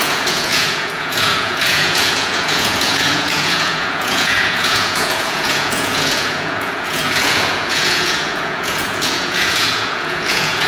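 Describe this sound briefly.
Many small balls rolling around the clear plastic funnels of a marble run and dropping through its tubes: a continuous rattling roll with frequent clicks and clacks.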